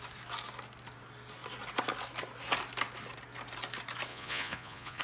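Plastic blister pack of a Hot Wheels card being pried open by hand: irregular crinkling and cracking clicks, with a sharp snap about five seconds in.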